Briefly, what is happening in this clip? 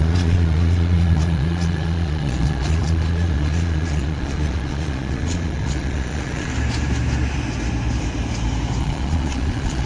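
CrossCountry Class 220 Voyager diesel multiple unit pulling out, its underfloor diesel engines running with a steady low hum.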